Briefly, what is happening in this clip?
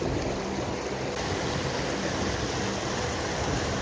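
A fast-flowing, rain-swollen moorland stream rushes and splashes over rocks as a steady whitewater rush.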